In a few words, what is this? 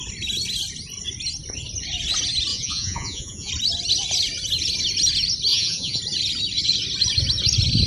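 birds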